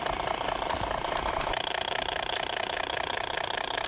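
Battery-powered radio-controlled garden railway locomotive running steadily along the track: an even mechanical hum with a fast rhythmic chatter, a higher tone coming up about one and a half seconds in.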